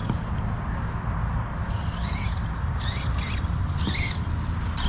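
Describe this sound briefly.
Redcat Volcano EPX RC monster truck's brushed electric motor whining. It comes first in short rising bursts.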